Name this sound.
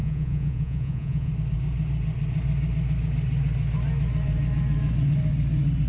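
car engine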